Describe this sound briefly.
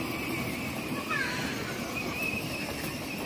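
Battery-powered ride-on toy jeep rolling over brick paving, a steady rumble of its plastic wheels and small electric motor that slowly grows fainter as it moves away.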